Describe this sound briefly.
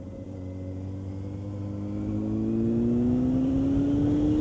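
Honda CB600F Hornet's inline-four engine at road speed, heard from the rider's seat, its pitch rising and falling with the throttle.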